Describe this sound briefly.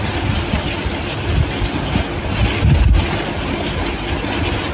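Crochet handling noise: irregular soft bumps and a few light ticks as hands work a metal hook and yarn against a table, over a steady low background rumble.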